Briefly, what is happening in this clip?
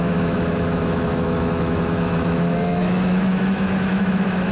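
Snowmobile engine running steadily under way.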